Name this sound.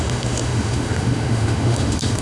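clay eating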